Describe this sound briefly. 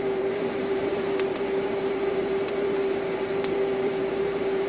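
TIG welding arc from an AHP Alpha-TIG 200x burning steadily as filler rod is fed to fill a hole in steel tubing: a constant buzzing hum with a steady pitched tone.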